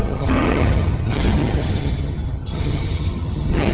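A man breathing hard while holding a forearm plank, with about three heavy breaths, one about half a second in, a longer one in the middle and one near the end, over a steady low hum.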